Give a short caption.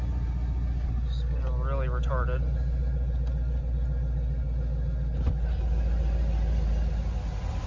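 C7 Corvette's 6.2-litre V8 idling steadily after a spark plug change, running smoother than the bad shaking it had before.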